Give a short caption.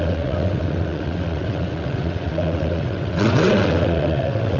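Demolition derby cars' engines idling and revving in the lineup, over a murmur of people's voices.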